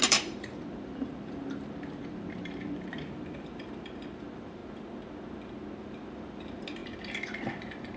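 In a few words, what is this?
cutlery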